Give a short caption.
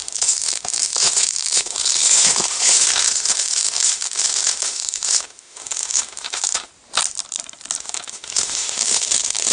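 Cellophane shrink-wrap being torn and crinkled off a DVD case. A few scattered clicks of handling come first.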